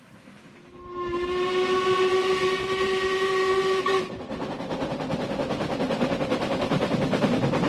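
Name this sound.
steam train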